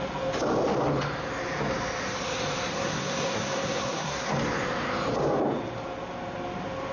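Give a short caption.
Makino a51nx horizontal machining center running with a steady hum and a constant tone.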